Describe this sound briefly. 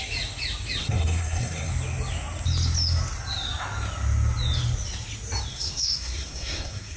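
Small birds chirping and calling on and off.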